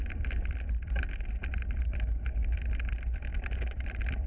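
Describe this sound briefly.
Mountain bike ridden along a path and over rough forest ground: heavy wind rumble on the camera microphone with tyre noise and frequent clattering knocks as the bike jolts over bumps.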